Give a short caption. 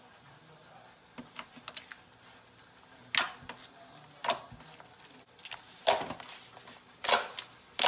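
Hands pressing, folding and stretching thick slime, giving sharp popping clicks as trapped air bursts. Some pops come singly and some in quick runs.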